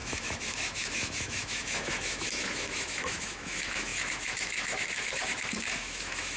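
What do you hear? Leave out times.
Hands rubbing and smoothing decoupage tissue paper over a wooden stool seat: a papery rustling and scraping that comes and goes in strokes.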